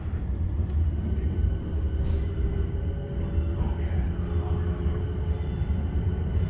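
Steady low rumble of an MBTA Green Line light-rail car running along the track, heard from inside the passenger cabin, with a faint steady hum over it.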